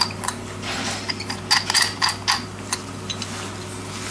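Light, sharp clicks of a precision screwdriver working the small bottom screws of a ZTE Nubia M2 smartphone, about seven in the first two and a half seconds, then they stop.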